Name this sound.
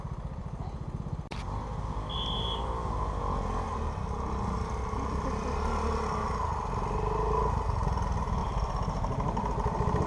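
motorcycle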